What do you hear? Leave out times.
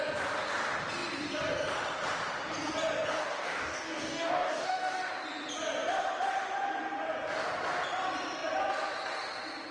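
A basketball being dribbled on a hardwood gym floor during live play. Voices of players and onlookers echo throughout the large gym.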